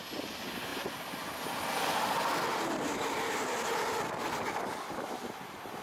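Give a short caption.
Class 185 diesel multiple unit passing at speed without stopping.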